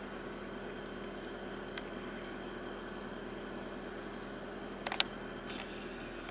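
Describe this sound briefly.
Steady low hum of a distant engine running, with a few faint clicks over it.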